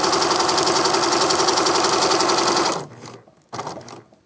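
Electric home sewing machine running at a steady fast pace, its needle stitching down through fabric covered in loose threads. It stops abruptly about three seconds in, leaving a few faint rustles and clicks.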